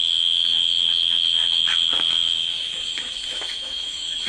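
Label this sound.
insects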